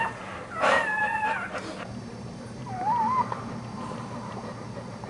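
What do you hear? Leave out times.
A dog whimpering.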